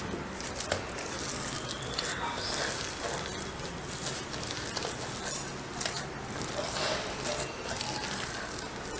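Hands squeezing and kneading a coarse, moist ground dal mixture in a stainless steel bowl: irregular wet squishing and crumbly crackling, with fingers brushing the bowl's side.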